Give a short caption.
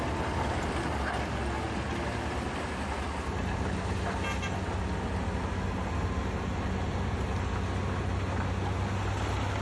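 Heavy diesel earthmoving machinery running steadily under load, a low engine drone with scattered sharp clanks and knocks.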